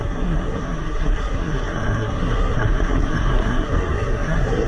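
Motorcycle engine running at a steady road speed, with wind rushing over the rider-mounted microphone; the engine note eases off about four seconds in.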